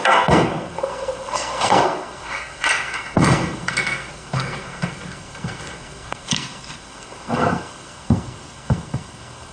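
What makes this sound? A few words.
impact driver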